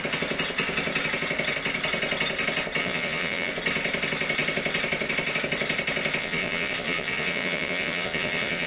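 Mini quad's small overhead-cam engine idling steadily while it warms up after a cold start; it stalls if given throttle before it is warm. The muffler is really rattly.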